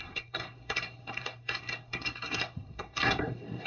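Light clicks and knocks of hard plastic and metal parts as a resin 3D printer and its accessories are handled and fitted, with two louder knocks near the end.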